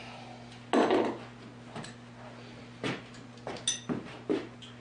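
Hand tools being handled as a bed bolt is snugged up with a wrench and the tools are gathered: a handful of sharp metallic clinks and knocks, the loudest about a second in. Footsteps on the plywood shop floor follow near the end.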